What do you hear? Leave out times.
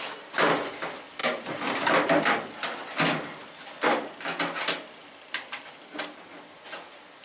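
Blower assembly of a Samsung over-the-range microwave being fitted back into the top of its metal chassis by hand.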